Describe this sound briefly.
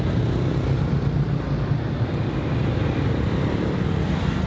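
Dense city road traffic: a steady stream of motorbike and scooter engines, mixed with cars, running and passing close by.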